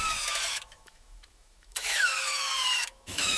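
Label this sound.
winch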